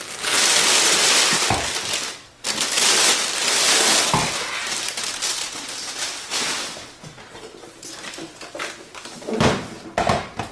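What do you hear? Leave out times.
Thin clear plastic bag being snipped with scissors and pulled off a cassette deck, crinkling and rustling throughout.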